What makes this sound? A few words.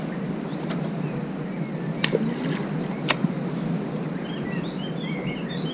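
outdoor ambience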